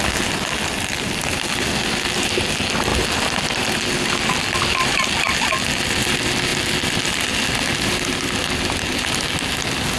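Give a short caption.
Steak and vegetables sizzling in a cast iron skillet over a wood fire, with small crackles and pops.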